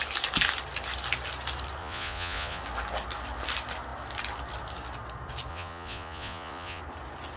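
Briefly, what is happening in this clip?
Small plastic zip bags of diamond-painting drills crinkling and rustling as they are handled.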